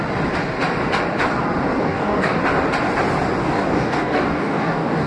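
R62 subway cars rolling past along the platform: a steady rumble of wheels on rail, broken by an uneven series of sharp wheel clacks.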